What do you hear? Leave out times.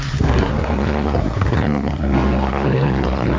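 Quadcopter drone's motors and propellers running with a steady hum, picked up by its own onboard camera, with wind noise over the microphone.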